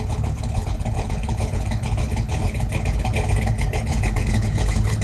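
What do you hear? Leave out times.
A car's engine and exhaust running at a low pitch, growing steadily louder.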